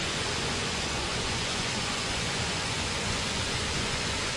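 Waterfall pouring into a rocky plunge pool, a loud, steady rush of falling water.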